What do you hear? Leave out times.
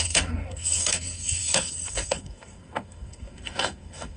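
A boulderer's hands and rubber climbing shoes scuffing, tapping and scraping on granite holds, many separate small clicks and scrapes, with two longer rasping scrapes.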